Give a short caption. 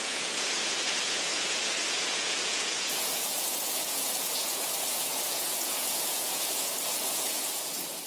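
Heavy rain pouring steadily onto dense broad-leafed rainforest foliage, a loud, even hiss.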